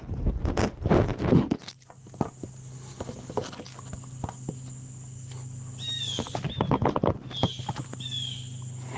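Rustling knocks and footsteps in brush as the camera is carried and set down, loudest about a second in. Then a steady high insect drone, with a few short falling bird chirps and another burst of crunching footsteps in leaf litter around six and a half seconds in.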